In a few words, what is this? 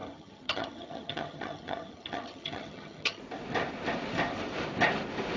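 knocking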